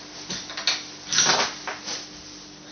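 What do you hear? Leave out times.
Wooden toy train track pieces and trains clacking and knocking as a child handles and rearranges them on a wooden floor.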